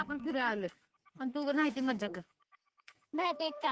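A high-pitched voice speaking in three short phrases of about a second each, with brief pauses between them.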